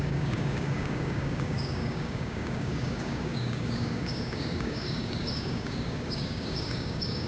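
Footsteps on a concrete floor over steady background hum and noise, with repeated short high-pitched chirps that come more often in the second half.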